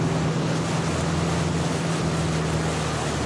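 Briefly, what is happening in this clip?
Thai long-tail boat engine running steadily under way, heard from on board, with water rushing past the hull and wind on the microphone.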